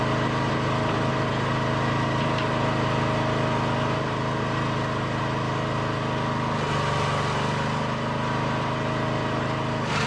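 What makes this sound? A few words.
motor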